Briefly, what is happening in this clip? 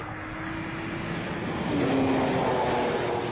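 Porsche Cayman S 3.4-litre flat-six engine and exhaust: the revs drop into a low, steady idle.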